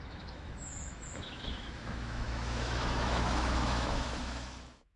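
A small hatchback car driving by on a wet road. Its tyre hiss and engine hum grow louder as it nears, then cut off abruptly near the end.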